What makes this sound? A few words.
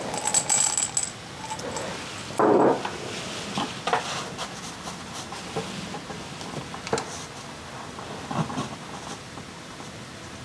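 craft materials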